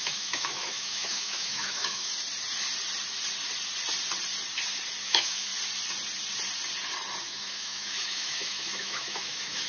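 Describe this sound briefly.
Grated beetroot sizzling as it fries in hot oil in a small stainless-steel saucepan, with a metal spoon stirring and clinking irregularly against the pan.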